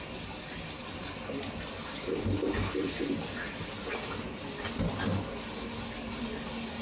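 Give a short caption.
Kitchen tap running steadily.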